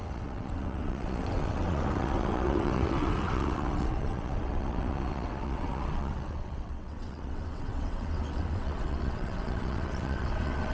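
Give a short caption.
Road traffic going by.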